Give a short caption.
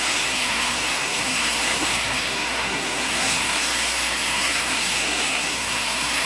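Large vertical band sawmill running with a steady hum.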